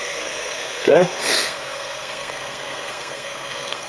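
Steady hum of a 12-to-230-volt inverter running under load, powering a lamp from a 12-volt battery, with a brief hiss about one and a half seconds in.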